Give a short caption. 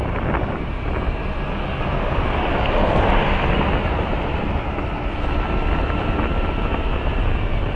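Wind rumble and road noise from a moving scooter, easing off as it slows into a highway toll plaza.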